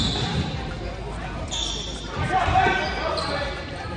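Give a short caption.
A basketball bouncing on a hardwood gym floor during play, with players' and spectators' voices calling out in the echoing gym.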